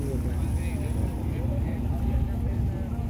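Steady low rumble with faint voices of people talking in the background.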